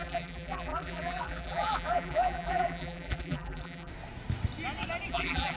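Football players shouting and calling to each other during play, with several dull thuds of the ball being kicked, the loudest about four and a half seconds in and near the end.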